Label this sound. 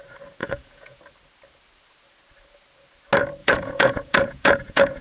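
knock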